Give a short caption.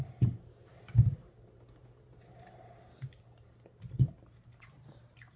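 A toddler biting into and chewing a piece of soft red-skinned fruit: wet mouth sounds and small clicks.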